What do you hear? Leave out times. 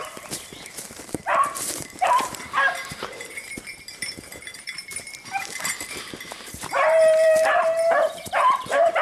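Beagles baying on a hare's trail.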